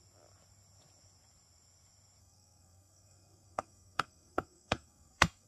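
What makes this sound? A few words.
knocking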